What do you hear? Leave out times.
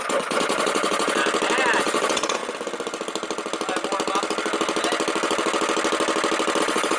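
Degoverned Predator 212 single-cylinder four-stroke engine with a high-compression head and new 18 lb valve springs, test-fired.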